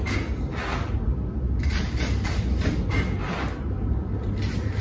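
Knife sawing through a crisp pan-grilled sandwich on a cutting board: faint rasping strokes, several a second, with a couple of short pauses.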